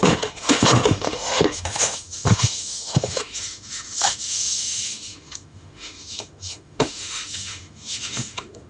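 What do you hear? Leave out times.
Cardboard boxes and packing material being handled.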